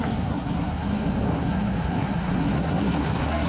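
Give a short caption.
Diesel engine of a Hino tank truck coming toward the listener, a steady low hum that grows slightly louder, mixed with a motorcycle riding past close by.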